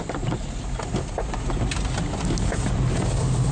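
Inside a car driving in heavy rain: irregular taps of raindrops on the windshield and roof over the steady low hum of the car and its tyres on the wet road.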